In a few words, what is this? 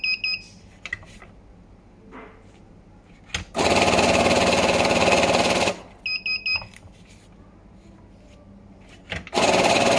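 money counter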